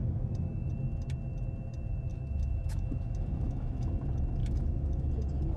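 Car cabin noise while driving: a steady low rumble of engine and tyres on the road, with a faint steady high whine and a few scattered sharp ticks.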